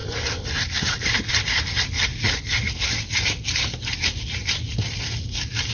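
Fresh, wet tea leaves being rolled hard between the palms: a quick, even run of squishing, rubbing strokes of skin on damp leaves. The rolling bruises and crinkles the leaves and presses out their green juice, the step before they are dried into tea.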